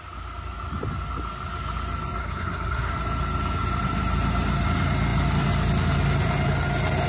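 Florida East Coast Railway diesel freight locomotive approaching and passing close by, its engine rumble growing steadily and loudest as it goes by near the end. A steady high tone runs through the first half, and a tone slides down in pitch as the locomotive passes.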